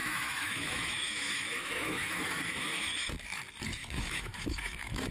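Air rushing over the microphone of a GoPro Hero 2 taped to a squash as it flies through the air. About three seconds in, it hits the ground with a sharp thump, followed by a string of knocks as it tumbles to a stop.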